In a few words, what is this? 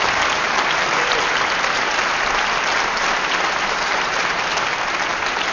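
applause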